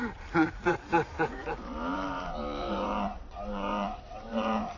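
A group of people shouting, yelling and cheering, with long drawn-out whoops and laughter rather than words, over a low rumble of wind on the microphone.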